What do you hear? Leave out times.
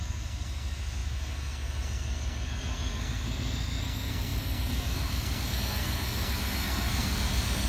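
Class 56 diesel locomotive with a train of tank wagons approaching.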